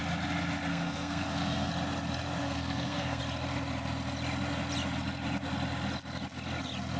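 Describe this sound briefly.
Sonalika DI-50 RX tractor's diesel engine running steadily under load while it tills a muddy field, growing louder as it passes close and fading as it moves away.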